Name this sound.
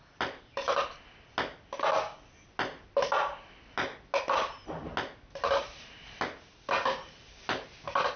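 ping pong ball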